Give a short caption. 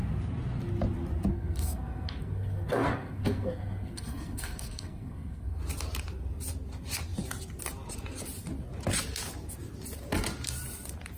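Hands handling a new laptop and its packaging.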